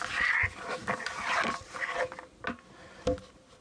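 Handling noise from a pair of binoculars and their padded neck strap: a soft rustle of the strap, then a few sharp clicks and knocks against a wooden tabletop, the loudest about one and a half seconds in.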